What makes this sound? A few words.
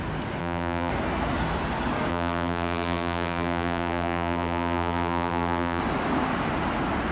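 traffic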